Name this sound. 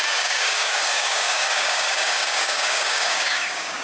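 power tool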